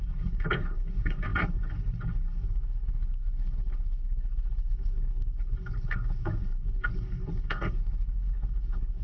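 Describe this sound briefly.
Steady low rumble of a small boat rocking in rough sea, with irregular clicks and knocks through it.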